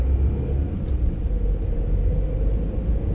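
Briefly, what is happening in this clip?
A car driving on a wet, slushy road, heard from inside the cabin.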